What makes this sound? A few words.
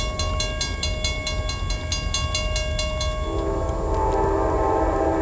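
crossing bell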